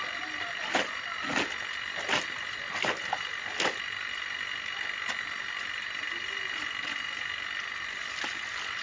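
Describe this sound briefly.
Wet clothes slapped down hard during hand-washing.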